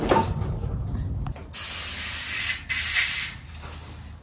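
Aerosol spray can hissing in two short bursts, each about a second long, starting about one and a half seconds in. Before them a low rumble stops suddenly.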